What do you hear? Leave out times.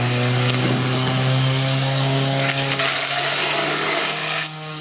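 Portable fire pump's engine running steadily at high revs, driving water through the hoses for the attack.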